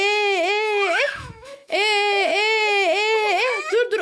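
A woman crooning a wordless 'eee eee' lullaby to lull the children to sleep, in a high, held voice that dips in pitch about three times a second. It comes in two long phrases with a short break a little over a second in.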